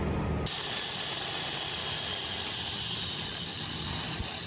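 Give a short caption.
Power tools working metal in a series of cuts.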